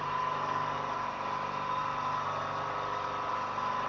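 Milling machine running with a two-flute end mill cutting the edge of a metal part, a steady whine with a lower hum joining in right at the start.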